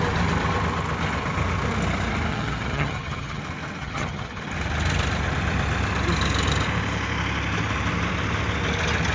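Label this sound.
tractor engine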